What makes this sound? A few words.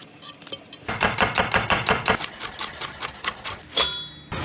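knife chopping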